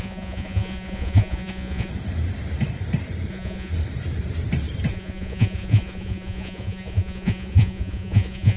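Freight train's open wagons rolling past: a steady low rumble with irregular clacks as the wheels cross rail joints.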